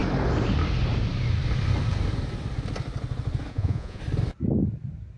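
Yamaha MT-15's 155 cc single-cylinder engine running as the bike rides along, its clear drone easing into a rougher, pulsing low rumble with wind hiss over it. About three-quarters of the way in, the sound cuts off abruptly, then a short low surge comes and fades away.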